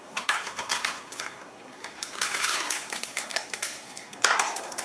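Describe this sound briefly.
Plastic yogurt tub lid being pulled off and handled: clusters of light clicks and crinkling rustles.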